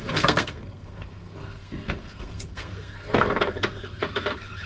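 Boat's outboard engine idling with a steady low hum, broken by two louder bursts of noise, one about half a second in and one a little past the middle.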